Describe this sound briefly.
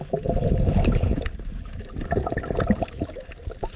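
Scuba diver's exhaled regulator bubbles heard through an underwater camera housing.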